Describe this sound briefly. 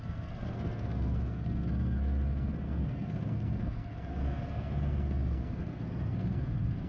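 Outboard motor of a small open fishing boat running steadily under way while trolling.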